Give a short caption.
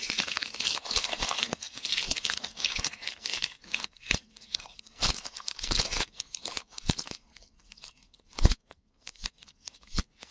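Shiny plastic wrapper on a toy-and-lollipop ball crinkling and tearing as it is peeled off by hand, in dense runs of crackles.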